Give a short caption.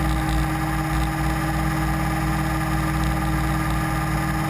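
T-Rex 550E electric RC helicopter heard from its onboard camera in flight: a loud, steady whine of motor and drivetrain with several tones over a rough low rumble, shifting slightly in pitch a few times.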